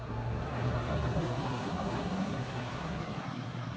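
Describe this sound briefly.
Street traffic: car engines running as vehicles pass, swelling and fading a few times.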